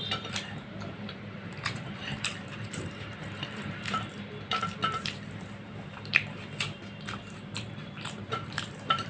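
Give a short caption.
Close-up eating sounds: chewing and frequent small mouth clicks as rice, egg and greens are eaten by hand, with fingers working food against a ceramic plate, over a steady low hum.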